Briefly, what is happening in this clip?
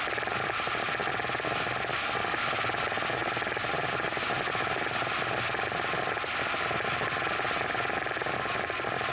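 Evinrude outboard motor running steadily at speed while towing a kneeboarder, its drone mixed with the rush of water from the wake and spray. The sound holds even, with no change in engine pitch.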